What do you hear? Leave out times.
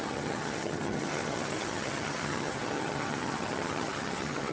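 Tour boat's engine running steadily at speed, with wind and rushing water over it as the boat moves through choppy sea.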